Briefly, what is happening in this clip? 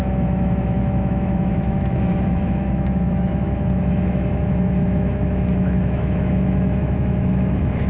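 Bus engine and drivetrain running under road noise, heard from inside the passenger cabin while under way.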